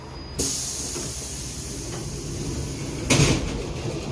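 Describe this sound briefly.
Suburban electric train's sliding doors closing.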